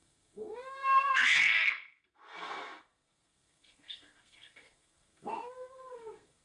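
Cat yowling at its own reflection in a mirror: a drawn-out, rising yowl that turns harsh at its loudest, a short hiss, and then a second arched yowl near the end. These are threat calls.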